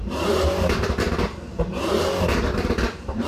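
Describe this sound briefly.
Pagani Huayra BC's twin-turbo AMG V12 revved hard while standing still.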